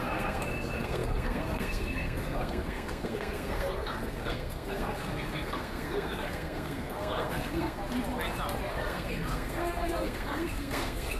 Taoyuan Station, Taiwan - Soundwalk
After getting off from the platform go through the underpass railway station, Sony PCM D50 + Soundman OKM II